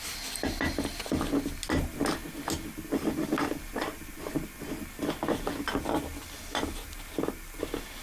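Steel C-clamp being screwed down by its T-handle on a steel workbench: an irregular scatter of small metallic clicks and knocks, with one louder knock about two seconds in.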